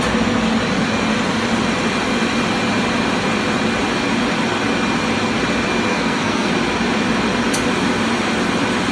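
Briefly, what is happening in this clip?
Steady fan noise and electrical hum with a low drone from the running laser test equipment, its power supply and cooling working while the 40 W tube fires at 16 mA.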